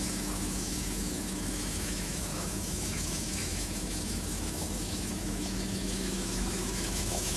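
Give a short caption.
Water spraying steadily from a hand-held hose onto a cat's coat in a stainless-steel grooming tub, a continuous hiss, over a faint low steady hum.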